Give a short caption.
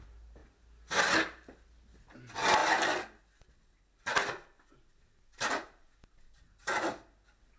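Snow being crunched and scraped.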